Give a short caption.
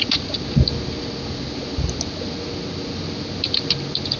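Typing on a computer keyboard in two quick runs of keystrokes.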